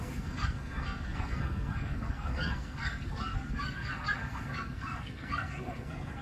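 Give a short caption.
Several dogs barking in short, irregular barks, over a steady low rumble.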